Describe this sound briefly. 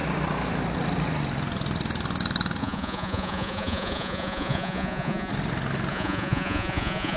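Go-kart engines running on a track, with karts passing close by.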